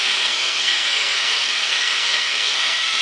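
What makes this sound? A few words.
sheep shears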